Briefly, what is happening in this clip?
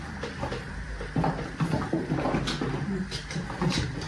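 Green peppers being packed by hand into a plastic pickling jar.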